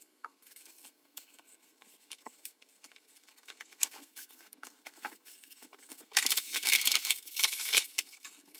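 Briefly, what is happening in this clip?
Packing items and their packaging being handled, crinkling and rustling, with scattered light clicks and taps.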